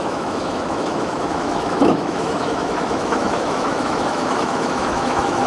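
Fire truck driving up and turning close by on a wet road: its engine running under a steady hiss of tyres on wet asphalt, with a brief knock about two seconds in.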